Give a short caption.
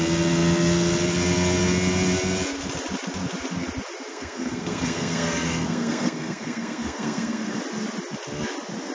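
Motor scooter engine running as it rides, its pitch rising and falling with the throttle.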